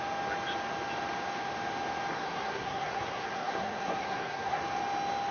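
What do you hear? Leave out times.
Steady cockpit ambient noise of an Airbus A321 on the ground with its engines running: air-conditioning and fan hiss with a thin steady whine.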